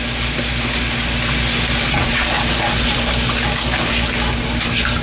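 Sweet-spicy chicken sauce bubbling and sizzling steadily in a nonstick wok as a spatula stirs it, with a few light scrapes and taps against the pan. The sauce is reducing and thickening.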